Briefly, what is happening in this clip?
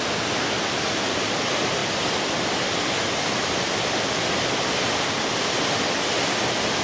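Steady rushing of running water, an even, unbroken hiss with no gusts or changes.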